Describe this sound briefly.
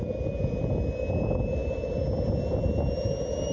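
Turbine engine of an Avanti S radio-controlled model jet starting up.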